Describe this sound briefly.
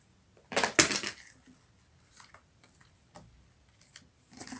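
Purple slime being stretched and pulled up off a glass tabletop.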